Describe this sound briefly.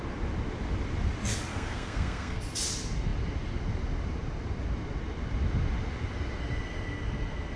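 Train rumbling on the line.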